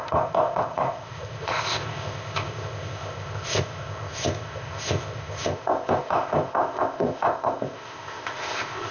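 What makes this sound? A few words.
cleaver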